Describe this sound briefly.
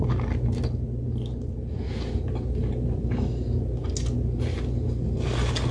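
Close-up eating sounds: chewing, lip smacking and soft wet clicks as saucy seafood boil meat is eaten by hand, over a low steady hum.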